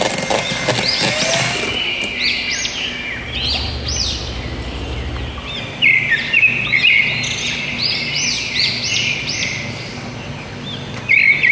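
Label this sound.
bird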